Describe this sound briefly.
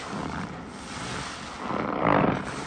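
Detergent-soaked car wash sponge being squeezed and released by hand, with wet, foamy squelching and crackling.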